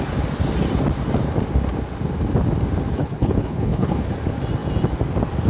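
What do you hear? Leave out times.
Wind rushing over the microphone and road noise while riding along a city street in traffic.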